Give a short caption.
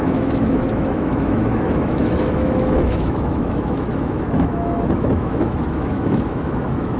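Steady road, tyre and engine noise heard inside a police patrol car driving at over 100 mph.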